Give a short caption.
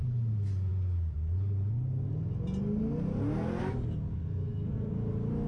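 Nissan 350Z's 3.5-litre V6 heard from inside the cabin while driving, its note climbing and dropping again and again as the car accelerates and changes gear through the manual gearbox.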